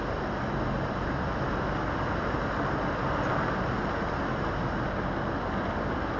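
Volvo FH articulated lorry on the move, heard from inside the cab: a steady low rumble from the engine with an even hiss of tyres on the wet, flooded road.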